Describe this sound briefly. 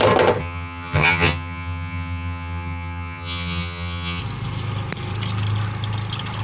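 Brown beans being washed in a plastic bowl.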